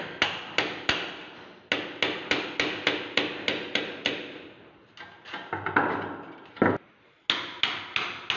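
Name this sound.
hammer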